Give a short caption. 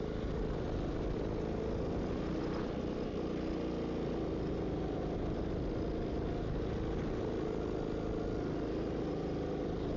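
Go-kart engine running hard at racing speed, loud and close to the onboard camera, its pitch wavering a little through the corners.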